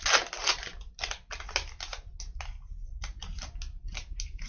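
Trading cards and packs being handled and flipped through: a string of quick, irregular clicks and rustles of slick card stock and wrapper.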